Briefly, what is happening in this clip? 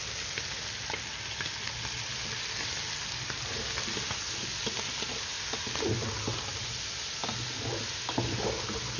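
Shrimp and onions sizzling as they fry in oil in a pot, the hiss growing gradually louder. Scattered short knocks and scrapes of a spoon stirring against the pot.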